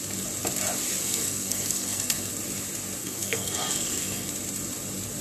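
Golden-fried chopped onions sizzling in butter as a wooden spatula stirs and scoops them out of a nonstick pan onto a steel plate, with a single light click a little over two seconds in.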